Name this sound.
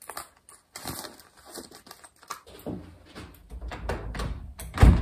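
handling noise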